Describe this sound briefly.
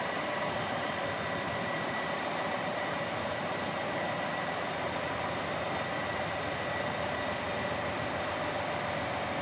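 Super Ozora diesel express train running at a platform.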